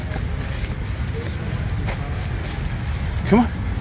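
Steady low rumble, typical of wind and handling on a handheld microphone during an outdoor walk, with one short rising voice-like call about three and a half seconds in.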